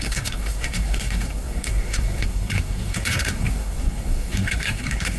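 Scattered light metallic clicks and ticks from fingers unscrewing the small nuts beside the connectors on the back panel of a Freeview set-top box.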